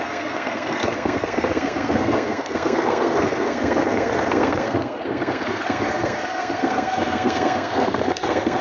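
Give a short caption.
A small vehicle engine running steadily, with a faint whine that drifts slightly in pitch, under a constant rush of travel noise.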